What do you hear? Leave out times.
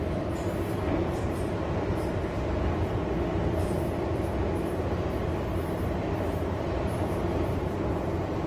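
MTR M-Train electric multiple unit heard from inside the car, running in the tunnel with a steady rumble of wheels and running gear and a faint held tone.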